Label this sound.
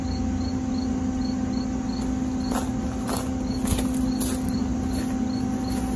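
cricket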